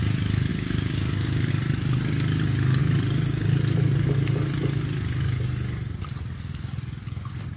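A steady low engine rumble that grows a little louder near the middle and fades about five and a half seconds in, with a few faint sharp clicks over it.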